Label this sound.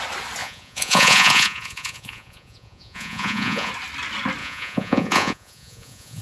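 water splashing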